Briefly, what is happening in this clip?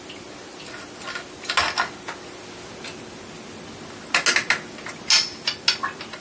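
A Phillips screwdriver backing screws out of a ceiling fan's metal light-kit canopy: long runs of fast, faint ticking as the screws turn, broken by occasional louder clicks.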